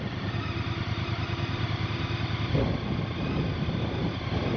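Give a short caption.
Strong wind buffeting the microphone in uneven gusts, over a motorcycle engine idling steadily.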